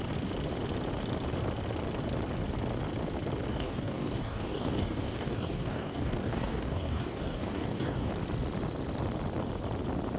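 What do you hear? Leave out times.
Paramotor's engine and propeller running steadily in flight.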